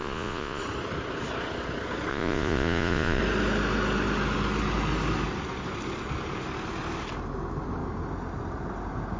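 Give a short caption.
Diesel engines of German fire engines running as they approach and drive past on the street, mixed with passing traffic.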